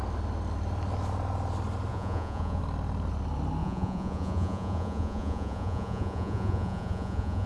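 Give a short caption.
Harley-Davidson Sport Glide's Milwaukee-Eight 107 V-twin running through a Bassani Road Rage 2-into-1 exhaust, heard from the rider's seat. The engine pitch rises several times as the bike accelerates through the gears.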